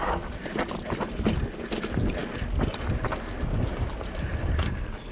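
Mountain bike running down a dry dirt trail: a rough rumble of tyres on the ground with the bike clattering over many small bumps, and wind on the microphone.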